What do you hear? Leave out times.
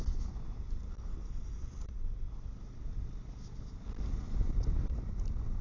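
Wind rushing over the microphone of a motorcycle riding at speed, a loud, uneven low rumble with the bike's running underneath it.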